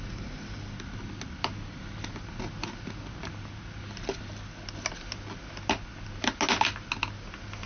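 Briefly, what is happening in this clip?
Hard plastic clicks and taps as a small screwdriver prods and prises at the plastic top cover of a Hoover Aquamaster S4470 vacuum.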